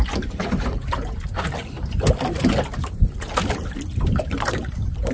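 Sound aboard a small open fishing boat at sea: a low wind rumble and water sloshing, with scattered short knocks and splashes.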